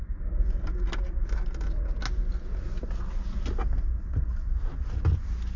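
Scattered plastic clicks and rattles of wiring-harness connectors being handled and plugged into a car's factory radio, with one louder knock about four and a half seconds in, over a low steady hum.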